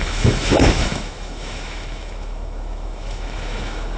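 A golf club swung through and striking a ball off a hitting mat: a brief swish, then one sharp crack of impact a little under a second in.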